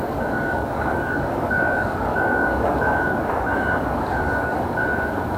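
A vehicle's reversing alarm beeping steadily, about one and a half beeps a second, over a steady low rumble.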